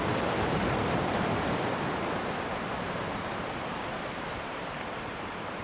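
Steady rushing noise of wind on the microphone, easing off slightly over the seconds.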